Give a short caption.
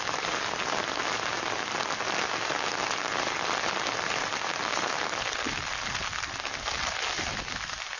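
Steady rain falling on tent fabric and wet grass.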